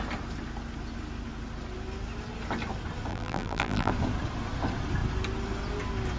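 Forklift engine running as the truck drives along: a steady low rumble with a faint whine that rises and falls, and a few light knocks.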